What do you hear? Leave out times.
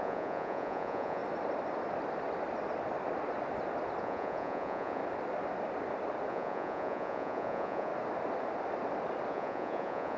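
Steady rushing of a river running over a shallow riffle, an even unbroken wash of water noise.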